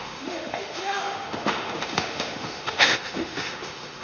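Quick, irregular running footsteps and knocks on a hard walkway, with a louder knock about three seconds in.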